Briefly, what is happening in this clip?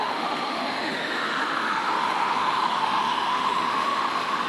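Model train of Accurascale Cemflo/PCV bulk cement wagons rolling past.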